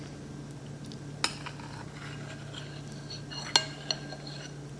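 Cutlery clinking against a bowl during eating: a light tap about one and a half seconds in, then a sharper ringing clink near the end with a smaller tap just after, over a faint steady hum.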